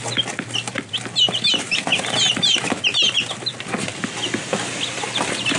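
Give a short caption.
Four-week-old chicks peeping.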